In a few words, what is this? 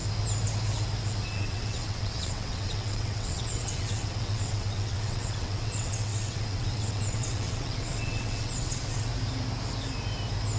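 bird calls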